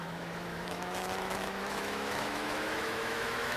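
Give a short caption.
Race car engine heard from on board at racing speed, its pitch climbing through each gear and dropping back again and again at the gear changes and braking points, over heavy wind and road noise.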